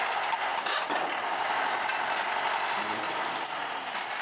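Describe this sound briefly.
John Deere tractor's diesel engine running as the front loader works.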